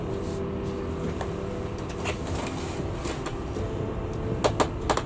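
Scattered sharp clicks and taps of ice-fishing rods and a spinning reel being handled over a bucket, over a steady low hum. A quick cluster of clicks comes about four and a half seconds in.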